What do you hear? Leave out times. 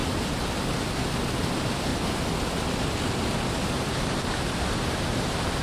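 Loud, steady rushing of white water churning out at the bottom of a spillway.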